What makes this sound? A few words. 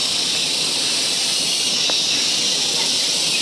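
insects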